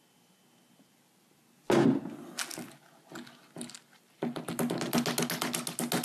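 A sudden thump about one and a half seconds in, a few scattered taps, then a rapid run of about ten sharp taps a second over the last two seconds as a bare hand churns and slaps a wet, sticky powder mix in a glass baking dish.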